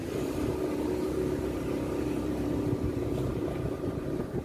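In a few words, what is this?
vehicle engine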